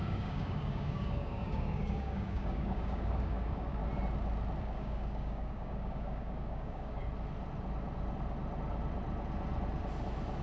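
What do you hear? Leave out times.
MAN NL313 city bus running under way, with a steady low diesel rumble.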